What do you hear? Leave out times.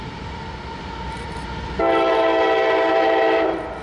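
CSX GE AC4400CW diesel locomotive sounding its horn in the grade-crossing pattern: long, long, short, long.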